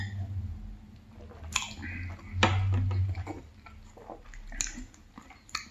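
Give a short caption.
Close-up mouth sounds of a man drinking chocolate milk and eating: swallows.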